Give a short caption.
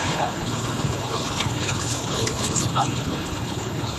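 Street-stall ambience.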